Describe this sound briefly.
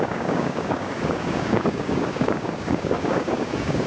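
Strong gusty wind buffeting the microphone, with waves of a rough sea breaking on the beach underneath.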